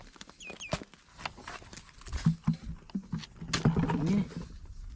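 A long-handled shovel digging into wet mud under a cracked, dried crust: a series of knocks and scrapes as the blade cuts in and levers up a lump of mud. A man's low voice is heard briefly around the middle.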